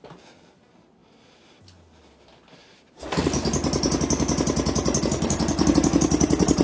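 KTM LC4 660 single-cylinder engine being cranked on its electric starter in a start attempt. The fast, even pulsing starts about two and a half seconds in and grows slightly louder. With the Ignitech tuning CDI fitted it is hard to start, and the result is judged worse than the try before.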